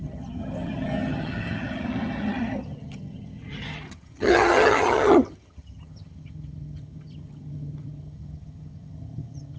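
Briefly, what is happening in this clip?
African elephants at a waterhole calling: low, growling rumbles.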